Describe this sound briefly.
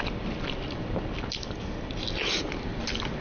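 Close-up chewing: irregular wet mouth clicks and smacks as a mouthful of food is chewed.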